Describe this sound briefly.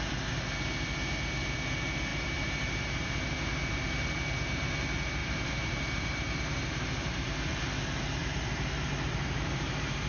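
Fire truck's diesel engine running steadily with a low hum and a faint high whine.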